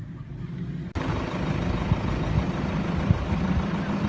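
Vehicle running noise, engine and road: a low rumble that jumps abruptly louder and hissier about a second in, then runs on steadily with a few short low thumps.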